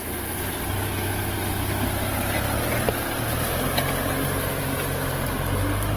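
Kubota M6040 tractor's diesel engine running steadily under load as it pulls a disc plough through dry soil.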